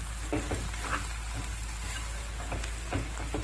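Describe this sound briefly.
Sliced ivy gourd (kovakkai) sizzling in oil in a kadai, cooked in oil alone with no water and nearly done.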